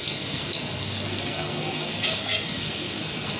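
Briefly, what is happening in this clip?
Steady worksite hum and hiss with a few light metallic clinks.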